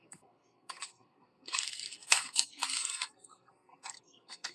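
Handling noise from a steel watch case turned in gloved fingers on a workbench: a few small clicks, then about a second and a half of scraping noise roughly one and a half seconds in, then more scattered light clicks.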